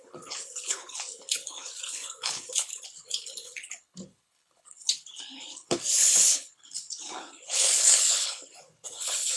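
Close-up eating sounds: wet squishing and clicking of fingers mixing rice with dal on a steel plate, with chewing and lip smacks, and a few short wet hissing bursts.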